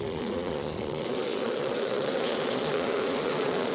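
Pack of IMCA stock cars' V8 engines running at racing speed, several engine notes layered into a steady drone that grows a little louder about a second in.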